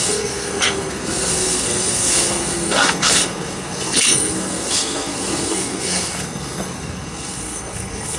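Metal clicks and scraping from the front axle and hub of a Yamaha BW'S 125 scooter being worked on by hand. There are a few sharp clinks; the loudest comes about three and a half seconds in and rings briefly.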